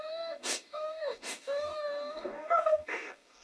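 A man's theatrical mock crying: several long, wavering wails, each broken by a sharp, sobbing gasp of breath.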